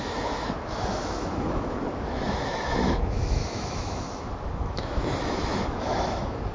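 A person breathing close to the microphone, about six breaths in a row, over a low rumble of wind on the microphone.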